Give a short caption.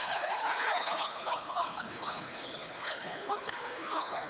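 Indoor basketball game on a hardwood gym court: the ball bouncing on the floor, sneakers squeaking and players calling out, with no let-up throughout.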